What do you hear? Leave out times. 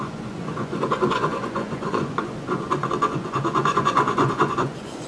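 Metal palette knife scraping acrylic paint onto a canvas panel in short, repeated strokes.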